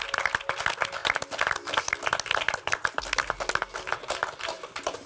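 A small group of people applauding, with separate hand claps easy to pick out, thinning out toward the end.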